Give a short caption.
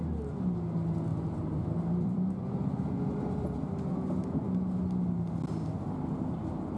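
Dennis Dart single-deck bus heard from inside the saloon while on the move: the diesel engine runs under constant road noise, its note stepping and wavering up and down with speed. There are a few knocks and rattles from the body.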